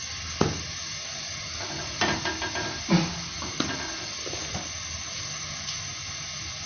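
Pita bread being flipped and handled on a flat griddle (tawa): a few light knocks and taps, one about half a second in and a cluster between one and a half and three and a half seconds in, over a steady soft hiss.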